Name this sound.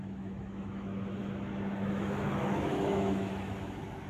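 bus horn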